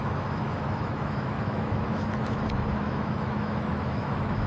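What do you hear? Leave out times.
Steady outdoor ambience: a low hum of distant road traffic and engines under a wash of noise.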